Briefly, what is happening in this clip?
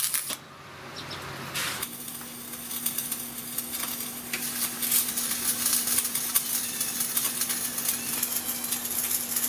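Electric arc welding on a steel mast tube.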